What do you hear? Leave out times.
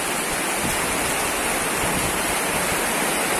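Heavy rain falling in a steady, even hiss.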